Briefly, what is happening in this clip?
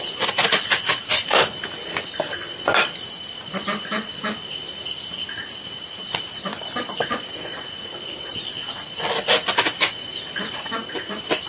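Kitchen knife slicing a fresh bamboo shoot into thin slices on a chopping board: a string of short, sharp cuts and taps against the board.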